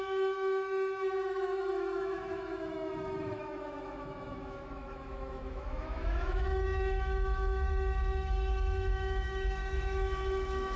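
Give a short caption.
Air-raid siren winding up to a steady wail and winding back down, three rises and two falls over the stretch.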